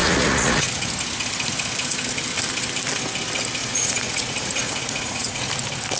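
Road and engine noise inside a moving car, cutting off suddenly about half a second in. It gives way to a quieter steady engine idle with scattered light clicks.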